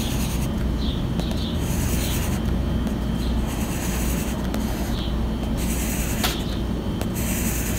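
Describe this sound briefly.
Pencil scratching across sketchbook paper in several short spells of quick strokes.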